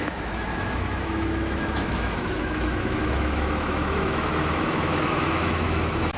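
A heavy vehicle's engine idling, a steady low rumble, breaking off abruptly about six seconds in.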